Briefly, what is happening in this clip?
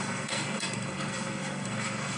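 Jaggery syrup bubbling at a boil in a steel saucepan while it is stirred with a spoon.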